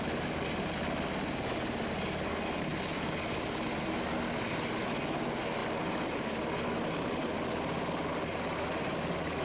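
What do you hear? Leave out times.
Sikorsky VH-60N WhiteHawk helicopter running loud and steady, a constant mix of rotor and turbine-engine sound.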